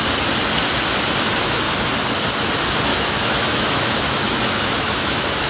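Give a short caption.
Steady, even rushing noise, like running water, with no peacock calls or other events.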